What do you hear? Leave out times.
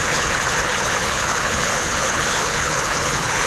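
Pond aeration jet running: water pumped through a submerged nozzle with air drawn in, making a steady rush of water and bubbles.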